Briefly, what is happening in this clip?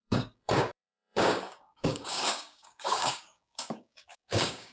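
A series of about ten sharp whacks and cracks, two of them longer and rasping, as the rowing machine's cardboard shipping box is struck and broken open.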